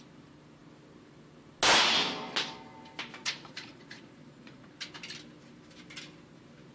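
A single shot from a Beretta pistol about one and a half seconds in, loud and sharp, with a reverberant tail off the indoor range's concrete walls. Several lighter, sharp clicks and clinks follow over the next few seconds.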